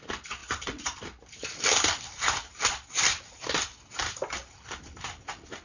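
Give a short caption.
Close-miked crunching and chewing of soft, fluffy freezer frost: a quick run of sharp crunches, with stretches of denser, continuous chewing.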